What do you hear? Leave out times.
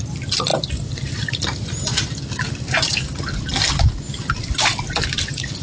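Wet fishing handline being hauled in by hand over the side of a wooden outrigger boat: irregular drips and small splashes of water falling from the line, over a low steady hum.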